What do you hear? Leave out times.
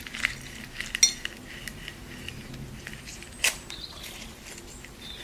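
A fork twisted into a lemon half to squeeze out its juice: soft wet squelching of the pulp and juice dripping into a glass dish, with scattered sharp clicks and taps of the fork.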